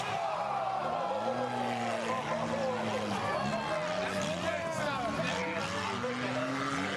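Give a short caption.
Several dirt-track race car engines revving and easing off at once, their pitches rising and falling as the cars chase a school bus around the track.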